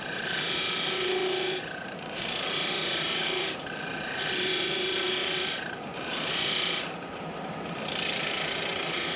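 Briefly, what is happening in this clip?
Wood lathe turning a small cedar piece, a handheld turning tool cutting into it in repeated passes.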